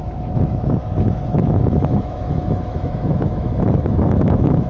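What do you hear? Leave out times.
MÁV M62 diesel locomotive, with its Kolomna two-stroke V12 engine, idling steadily at a standstill with a constant high whine over its rumble.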